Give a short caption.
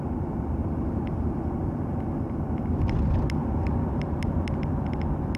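Steady road and engine noise of a car heard from inside its cabin while cruising.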